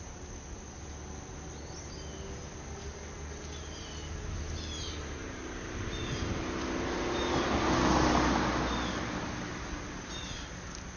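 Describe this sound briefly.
A motor vehicle passing by.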